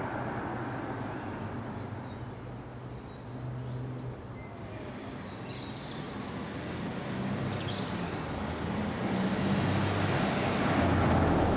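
Outdoor ambience with a steady low hum and distant traffic noise that swells toward the end. A short run of bird chirps comes in the middle.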